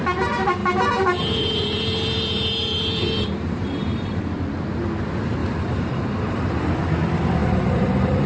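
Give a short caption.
Bus engines and heavy road traffic heard from a moving bus's open doorway, with vehicle horns.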